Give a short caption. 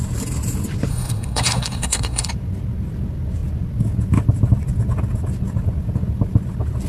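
Coloured pencil scratching faintly on paper as a drawing is shaded in.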